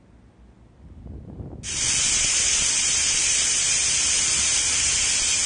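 Stainless-steel pressure cooker whistling: a low rumble builds for about two seconds, then the weight valve lifts and steam starts a loud, steady hiss. The whistle means the cooker has reached full pressure, one of the whistles counted off to cook the peas.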